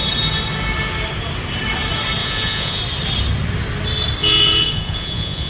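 Busy street traffic noise with a vehicle horn honking once, briefly, about four and a half seconds in, the loudest sound.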